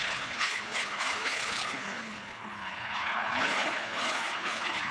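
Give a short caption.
LS V8-swapped Nissan 350Z drift car's engine revving up and down over and over through a drift, with tyres skidding, heard from inside the cabin.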